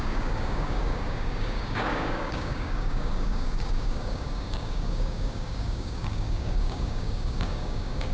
Ln., Jieshou Rd., Taoyuan Dist. - Under the fast road
Under the fast road, Cicadas, Basketball court, skateboard, Dog sounds, Traffic sound